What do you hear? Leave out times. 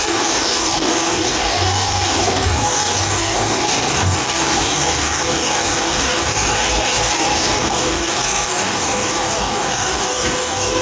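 iRobot Roomba robot vacuum running steadily: an even whir of its suction motor and brushes with a faint hum, broken by a few sharp clicks.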